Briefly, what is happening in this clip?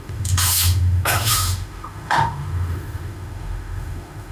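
A metal spoon scraping and knocking against dishes as a damp, oily spice mix is spooned into a glass bowl: six short scrapes and clinks.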